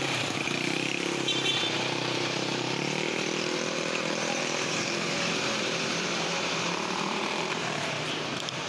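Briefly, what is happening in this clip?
Motorcycle engine idling close by with a steady, even note over a constant hum of street traffic.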